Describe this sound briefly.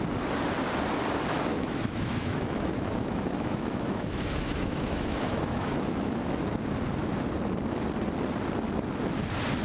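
Sea-Doo personal watercraft running on open water: a steady engine drone under wind buffeting the microphone and water splashing, with louder gusts now and then.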